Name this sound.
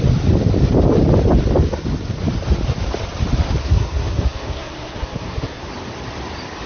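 wind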